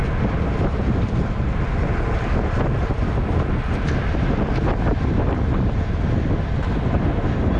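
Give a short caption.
Steady wind rush over the microphone of a bicycle riding at race speed.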